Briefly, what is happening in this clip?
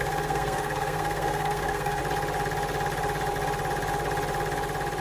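Film projector running: a steady mechanical whirr with a rapid, even clatter.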